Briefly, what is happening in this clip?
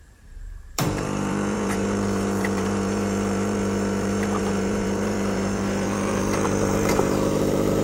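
Carimali K95L fully automatic espresso machine's pump running steadily while it brews the espresso shot for a cappuccino.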